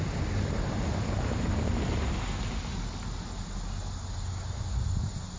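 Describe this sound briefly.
Insects trilling in a steady, high-pitched chorus over a low, irregular rumble.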